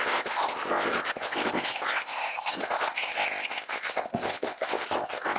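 Latex modelling balloons squeaking and rubbing against each other in a continuous run as they are twisted and a small bubble is wrapped into the tops of two others.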